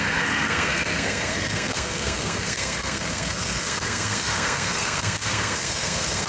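Bacon-wrapped brats, steaks and hot dogs sizzling on a charcoal grill: a steady hiss with a few sharp pops.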